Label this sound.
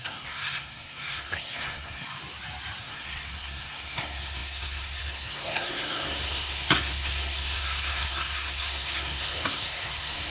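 griddle pan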